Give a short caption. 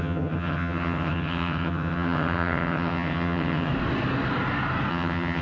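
TE33AC diesel-electric locomotives, GE GEVO12 V12 engines, working hard under load as they haul a loaded freight train up a steep grade: a loud, steady engine drone.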